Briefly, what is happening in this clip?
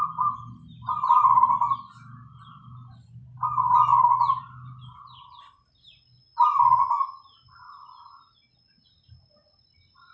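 Caged zebra doves (perkutut) cooing.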